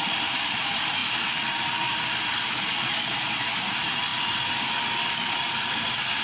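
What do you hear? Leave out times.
iRobot Roomba robot vacuum running steadily, its motors and brushes whirring with a faint high whine.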